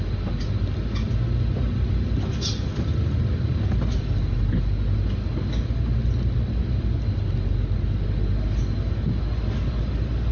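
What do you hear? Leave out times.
Volvo B9TL double-decker bus's diesel engine, heard from inside the bus as it pulls away from a stop and gathers speed.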